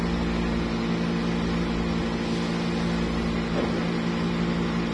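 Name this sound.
hum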